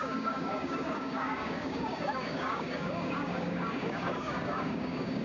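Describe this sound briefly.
Boat engine running steadily under way: a continuous low drone with a rushing noise over it, and voices faintly in the background.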